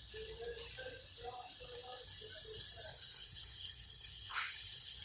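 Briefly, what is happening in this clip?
Electric welding arc crackling and hissing steadily while sparks fly, over a low hum.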